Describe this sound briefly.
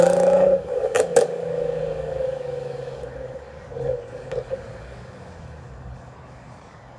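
Infiniti G35 coupe's V6 revving hard as the car accelerates away.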